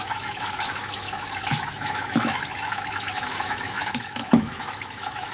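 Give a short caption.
Tap water running steadily into a sink, with a few sharp knocks and clicks over it, two of them louder in the later part.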